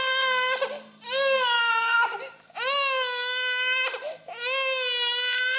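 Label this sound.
baby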